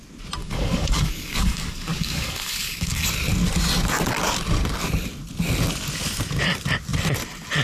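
Close rustling with scattered sharp clicks and a few soft thumps, at an irregular pace: handling noise from someone shifting about next to the microphone.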